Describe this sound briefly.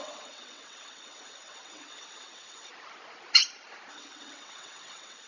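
Rainbow lorikeet giving short, sharp, shrill calls at irregular intervals.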